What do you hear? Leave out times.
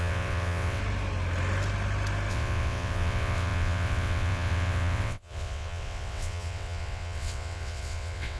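Farm tractor engine running steadily with a strong low hum.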